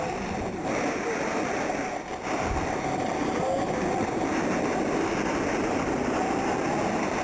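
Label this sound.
skiing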